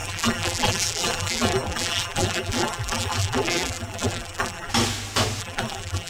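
Flat spatula scraping and tapping against a tawa griddle pan as a methi paratha is pressed and turned while it cooks: an irregular run of short scrapes, about two or three a second.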